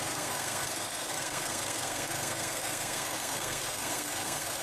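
A 2012 Chevy Cruze's 1.4-litre turbo four-cylinder idling steadily, with an uneven low pulsing. It is running lean with too much vacuum in the crankcase, which the mechanic puts down to a leaking PCV breather in the camshaft cover.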